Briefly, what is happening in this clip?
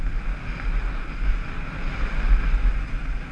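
Wind buffeting a helmet-mounted camera's microphone, over the rolling noise of a downhill mountain bike's tyres on a dirt trail. The rush rises and falls with the riding.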